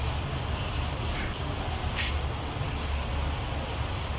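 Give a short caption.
Steady low room hum with faint hiss, broken by two or three faint short scratches or clicks.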